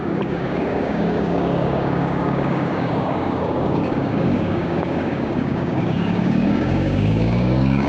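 Steady engine and road noise heard from inside a moving jeepney, with the engine pitch rising about six and a half seconds in as it speeds up.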